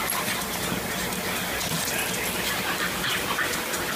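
Two small dogs play-wrestling, making faint dog noises, with a cluster of sharper sounds about three seconds in.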